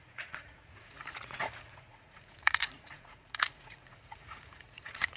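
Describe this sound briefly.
Raw whole chicken being split with a knife and prised open by hand: bones and cartilage cracking and crunching in a few sharp cracks.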